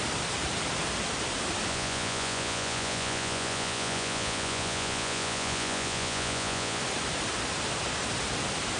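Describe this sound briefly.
Steady rush of the Kapuzbaşı waterfall's falling water, a dense even noise with no distinct events.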